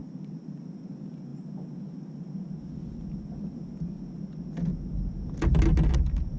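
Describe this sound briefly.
Steady low wash of water and wind noise around a fishing kayak, with a thin steady high tone.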